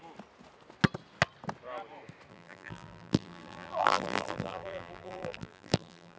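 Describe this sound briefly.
Footballs struck hard in a shooting drill: many sharp thuds at irregular intervals. Players' voices and shouts run between them.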